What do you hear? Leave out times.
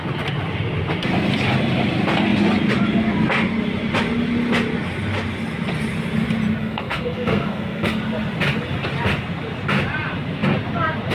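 HP LaserJet Pro 400 laser printer running its cleaning cycle.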